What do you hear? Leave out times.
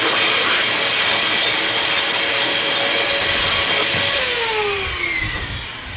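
Electric air blower with a flexible hose, running with a steady high whine as it blows water off a freshly washed engine.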